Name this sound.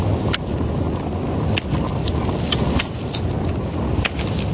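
axe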